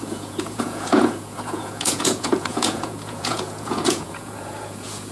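Light clicks and crinkles of a clear plastic food tray being handled as slices of cured ham are picked out of it. The clicks come irregularly and die away after about four and a half seconds.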